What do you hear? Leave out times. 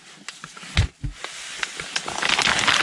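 Plastic food packaging crinkling and tearing in irregular bursts, with sharp clicks and knocks from handling a plastic storage box's lid and latches.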